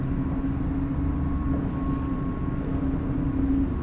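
Steady low hum with a faint held tone, unchanging throughout: indoor background noise.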